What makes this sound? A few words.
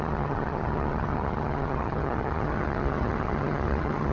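airplane cabin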